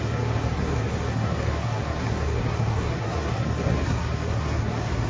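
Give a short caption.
The engine and hydraulic drive of a towable car-shell baler running steadily.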